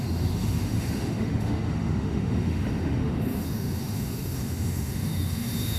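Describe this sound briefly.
Double-stack intermodal freight cars rolling past on steel wheels: a steady rumble of wheels on rail, with thin high-pitched wheel squeal coming and going.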